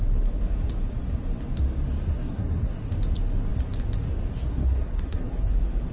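About a dozen faint, sharp clicks, scattered irregularly and often in quick pairs, over a low steady hum.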